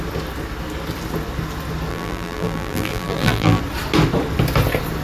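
A spatula scraping and knocking against a wok and the rim of a steel stockpot as a stir-fried tomato and spice mixture is scooped into the hotpot broth. There are a few sharp knocks in the second half, the loudest near the end, over a steady low hum.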